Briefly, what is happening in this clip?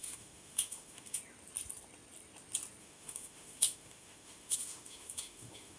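Eating rice and fish curry by hand: fingers mixing and mashing the rice on a metal plate, along with chewing.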